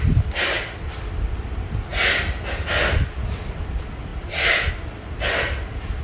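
A man breathing noisily through his nose close to the microphone: three in-and-out breaths, one every two and a half seconds or so, over a low rumble.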